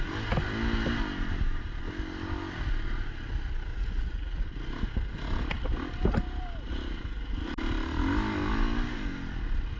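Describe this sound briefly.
Enduro dirt bike engine running hard and revving up and down again and again as it is ridden along a rough dirt trail. Sharp knocks from the bike going over bumps are scattered throughout.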